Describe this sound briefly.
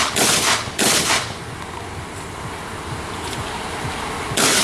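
Shotgun fired in a practical shooting stage.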